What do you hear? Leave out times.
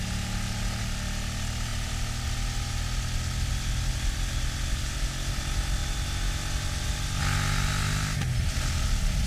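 KTM 790 Duke's LC8c parallel-twin engine with its stock exhaust, heard onboard while riding, its note rising and falling with throttle and gears. Wind rush over the bike is heard alongside.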